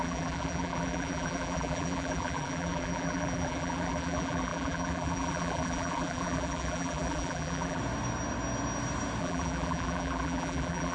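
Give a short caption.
Boeing 929 Jetfoil's gas turbines running steadily at idle with a high whine, the vessel still moored just before departure.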